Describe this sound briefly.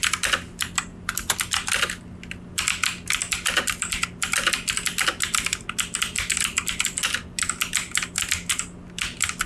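Two-handed typing on a Langtu G1000 61-key mechanical keyboard.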